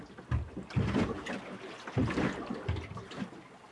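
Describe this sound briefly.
Waves slapping and banging up under the bow tunnels of a small cathedral-hull boat pitching at anchor in a choppy sea.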